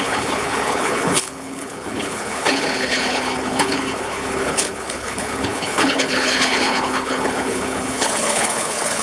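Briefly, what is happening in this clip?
Tractor engine running the PTO-driven hydraulic pump of a homemade wood splitter, with a steady tone that comes and goes several times as the ram works. Sharp cracks and knocks of oak rounds splitting and pieces being handled.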